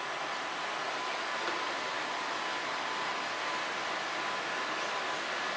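Roller coating machine running: a steady mechanical whir and hiss with a faint, constant high whine.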